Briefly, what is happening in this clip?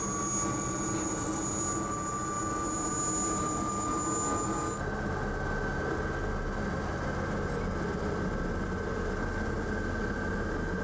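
Light propeller aircraft's piston engine running steadily, heard from inside the cabin.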